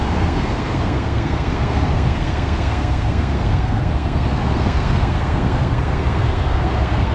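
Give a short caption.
Ocean surf washing steadily, with wind gusting over the microphone as a low rumble.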